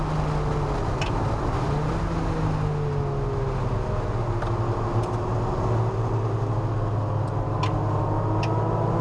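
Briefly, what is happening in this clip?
Mazda MX-5's four-cylinder engine heard from inside the cabin at track speed. Its pitch climbs.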